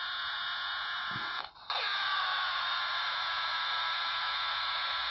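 Steady static hiss from a small RCA pocket radio set beside a running switching power supply: the radio picks up the supply's switching oscillation as interference, a sign the circuit is oscillating. The hiss cuts out briefly about one and a half seconds in, then comes back a little stronger.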